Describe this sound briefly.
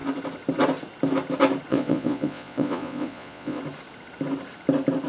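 A pen writing on paper in a run of short scratching strokes, broken by brief pauses between letters and words.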